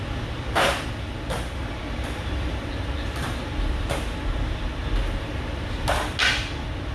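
A steady low rumble with a few short, sharp scrapes or knocks, the two loudest about half a second in and near the end.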